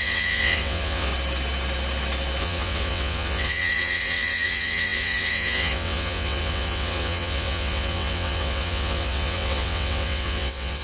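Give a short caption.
Metal lathe running steadily with a low hum as it turns a new ferrule on a carbon fiber cue shaft.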